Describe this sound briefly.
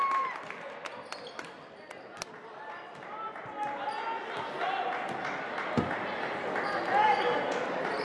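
Basketball game in a large, echoing gym: a ball bouncing on the hardwood court in short sharp knocks, over constant voices shouting and talking in the hall.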